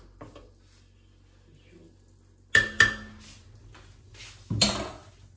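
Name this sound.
stirring pot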